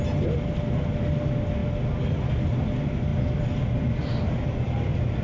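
Steady low rumble of airport ambience, with a faint steady whine that fades out about two seconds in.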